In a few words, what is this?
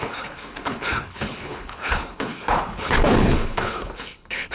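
thumps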